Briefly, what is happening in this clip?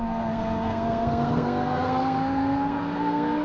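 Lamborghini Huracán Super Trofeo EVO2's naturally aspirated 5.2-litre V10 pulling through the gears.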